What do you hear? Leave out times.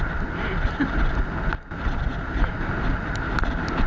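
Wind rumbling over the microphone of a camera worn by a horse rider on the move, with a few scattered muffled knocks from the ride.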